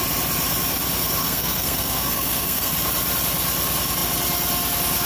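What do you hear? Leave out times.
Homemade bandsaw running steadily, its blade cutting lengthwise through a mahogany slab.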